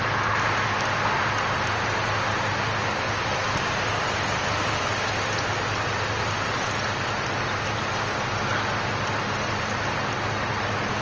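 Steady vehicle noise: a constant low engine hum under an even wash of road noise, with no distinct events.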